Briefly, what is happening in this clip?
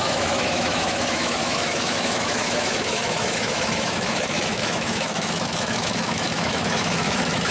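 A hood-scooped Pontiac drag car's engine idling steadily as the car rolls slowly away through the pits.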